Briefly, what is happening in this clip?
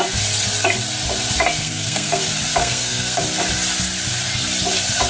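Chopped garlic and onion sautéing in oil and margarine, sizzling steadily. A utensil clicks and scrapes against the pan at irregular moments as the mixture is stirred.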